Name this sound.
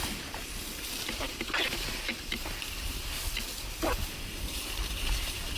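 skis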